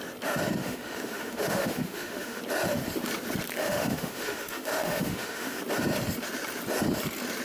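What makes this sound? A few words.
breathing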